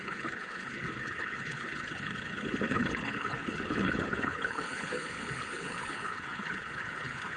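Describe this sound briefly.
Underwater sound on a scuba dive: a steady crackling hiss.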